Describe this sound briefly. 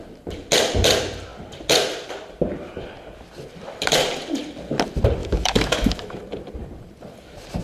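Airsoft guns firing single shots in a stairwell.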